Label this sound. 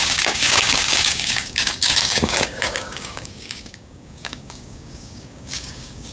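plastic packaging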